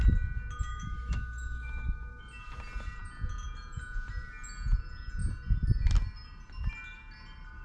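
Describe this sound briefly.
Wind chimes ringing in an irregular, overlapping jumble of high notes, with gusts of wind rumbling on the microphone.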